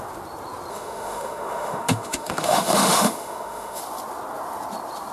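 Two sharp knocks a little after one and a half seconds in, then a brief crinkly rustle as a bundle of white enviromesh insect netting is pulled out of a plastic bin and handled.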